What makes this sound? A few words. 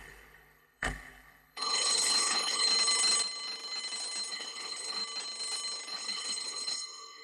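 school bell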